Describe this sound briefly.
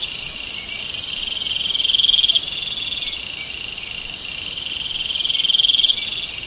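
Night insects chirping.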